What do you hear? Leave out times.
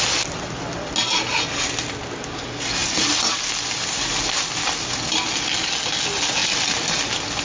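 Slices of Spam sizzling as they fry in a metal pan, with frequent sharp taps and scrapes of a metal slotted spatula turning and pushing them.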